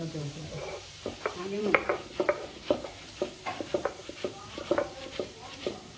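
A cooking utensil stirring food in a pan, clinking and scraping against the metal in irregular strokes about two or three times a second, over a faint sizzle of frying.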